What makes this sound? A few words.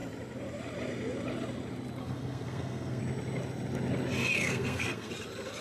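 RC car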